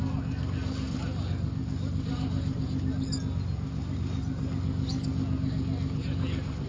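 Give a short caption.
Steady low drone of a running engine, even and unchanging in pitch.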